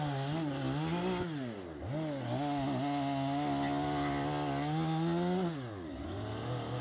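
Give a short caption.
Two-stroke chainsaw carving western red cedar.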